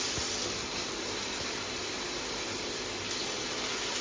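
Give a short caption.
Scallops sizzling in hot oil in a non-stick frying pan.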